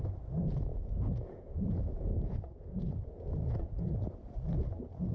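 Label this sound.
footsteps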